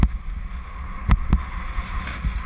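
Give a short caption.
Wind rushing over the camera microphone, building steadily as a speedflyer gathers speed down a snow slope to launch.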